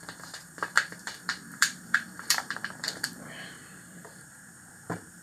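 Hot glue gun and small plastic parts handled on a workbench: a quick run of sharp clicks and crackles lasting about three seconds, then one more click near the end.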